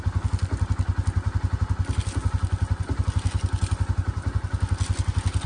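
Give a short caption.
Can-Am side-by-side UTV's engine idling with a steady, rapid throb, with a few light thumps over it.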